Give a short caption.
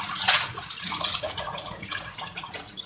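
Tap water running into a stainless steel sink while hands swish and rub cucumber leaves in a bowl of water, with irregular splashing and sloshing.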